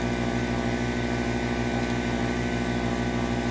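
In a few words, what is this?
nail gun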